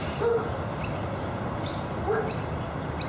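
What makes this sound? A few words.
bird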